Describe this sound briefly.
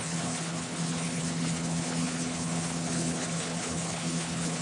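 A small passenger boat's motor running at a steady cruising speed, an unchanging hum, with water rushing in the churned wake and wind over the hull.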